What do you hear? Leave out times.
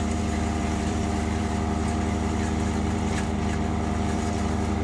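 GL&D Fusion Motor Evo 6-inch towable woodchipper running with its diesel engine at steady working speed while it chips brush.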